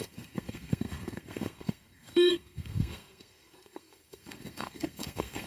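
Irregular footfalls of people running on grass. About two seconds in, one short, loud tone held at a steady pitch.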